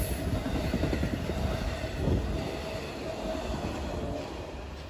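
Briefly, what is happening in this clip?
An LIRR diesel locomotive hauling bilevel passenger coaches passes through the station at speed.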